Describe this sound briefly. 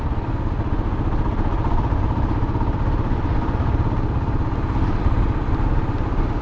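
Motorcycle engine running steadily while the bike is ridden.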